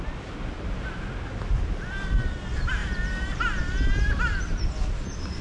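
Wind rumbling on the microphone, with a bird giving a run of about four loud, drawn-out calls in the middle, crow-like, and a thin high whistle near the end.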